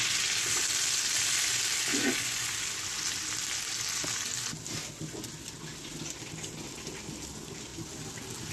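Food sizzling as it fries in hot oil on a flat griddle, with a fork now and then stirring the pieces. The sizzle drops to a softer frying hiss about four and a half seconds in.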